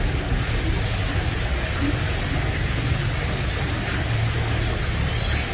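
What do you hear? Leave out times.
Steady background hiss with an uneven low rumble, and a few faint, short high chirps scattered through it.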